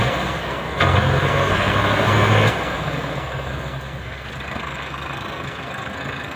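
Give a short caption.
Sonalika DI 60 RX tractor's diesel engine labouring under load as it hauls a loaded trailer through loose dirt.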